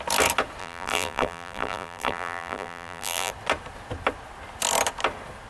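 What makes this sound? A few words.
ratchet driver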